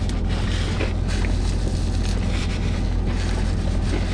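Crunching and chewing of crispy breaded fried chicken sandwiches, with scattered short crunches over a steady low rumble inside a car.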